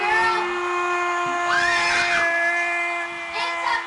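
A voice holding one long note at a steady pitch, with children's shouts and a whoop over it about two seconds in.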